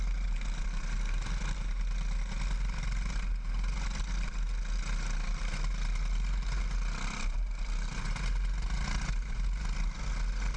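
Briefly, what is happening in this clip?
Racing kart's single-cylinder engine running hard at racing speed, heard from on board over heavy wind rumble on the microphone. The engine note dips briefly a few times.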